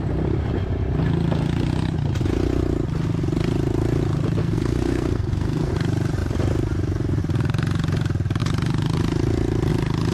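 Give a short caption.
Pit bike engines running while being ridden along a rough dirt trail.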